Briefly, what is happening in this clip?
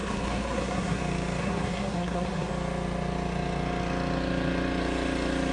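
A gas pressure washer's small 212cc engine running steadily under load, with the hiss of high-pressure water from a spinning dual-jet surface cleaner scrubbing concrete.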